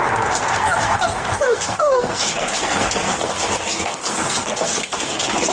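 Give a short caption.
Rough collie puppies at play.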